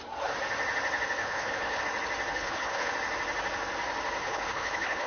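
A 4 x 36 inch bench belt sander running loudly and steadily: an even grinding rush with a steady high whine, as a block of scrap aluminium is pressed against the moving belt.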